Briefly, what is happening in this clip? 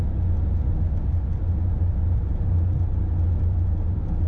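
Motorhome driving along a wet road, heard from inside the cab: a steady low rumble of engine and tyre-road noise.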